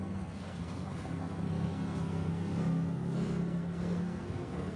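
A motor vehicle engine running with a low, pulsing hum, its note growing louder from about one and a half seconds in and easing off near the end.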